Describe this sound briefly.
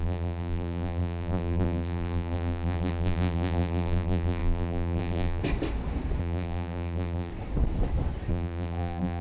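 Indian Railways suburban local train running at speed, heard from an open coach doorway: a steady loud rumble with clickety-clack of the wheels over rail joints, in clusters of quick clicks now and then.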